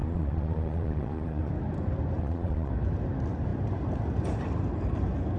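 Steady low rumble of outdoor background noise with no distinct event standing out.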